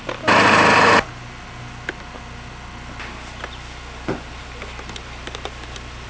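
A loud burst of static hiss lasting well under a second, starting about half a second in and cutting off suddenly, then a low steady hum with a few faint clicks.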